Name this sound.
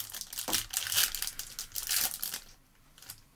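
card pack wrapper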